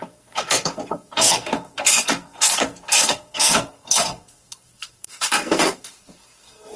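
Ratchet wrench with a 6 mm hex socket clicking through short strokes, about two a second, as it tightens a bandsaw motor's mounting bolt back down after the belt tension has been set. There is a pause, then one last burst of clicks near the end.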